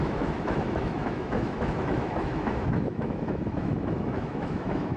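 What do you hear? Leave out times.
Open-top freight wagons rolling past close by, a continuous rushing clatter of wheels over the rails.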